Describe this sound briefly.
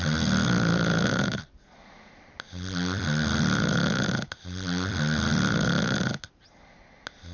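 People snoring.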